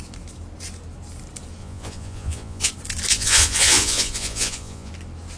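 Foil wrapper of a hockey card pack torn open and crinkled by hand, the crackling loudest about two and a half to three and a half seconds in.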